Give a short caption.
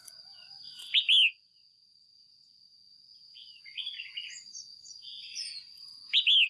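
Female red-whiskered bulbul calling.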